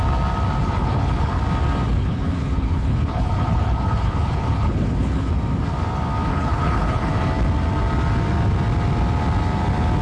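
Yamaha R15 V4's single-cylinder engine pulling hard as the motorcycle accelerates from about 80 to 100 km/h. Its whine rises slowly in pitch, with a couple of brief dips, over heavy wind rumble on the microphone.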